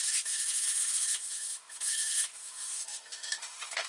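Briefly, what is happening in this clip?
Sandpaper rubbed by hand over an ash Telecaster body, sanding back dried white grain filler: a continuous scratchy hiss of back-and-forth strokes, broken by brief pauses.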